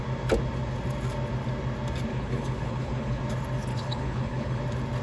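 A steady low hum under faint scrapes and ticks, with a light click about half a second in, as a flathead screwdriver works a radiator's red plastic drain petcock to let the coolant out.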